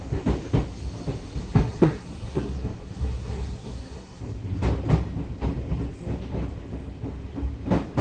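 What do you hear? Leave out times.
Odakyu 8000 series electric train (field-chopper control) running, heard from inside the car: a steady low rumble with irregular clacks of the wheels over rail joints.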